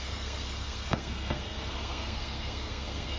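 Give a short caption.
Muffled underwater rumble and bubbling of scuba gear.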